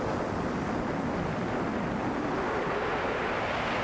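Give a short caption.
Wind rushing over the onboard camera microphone of a drone in flight, with a faint steady hum from its motors and propellers.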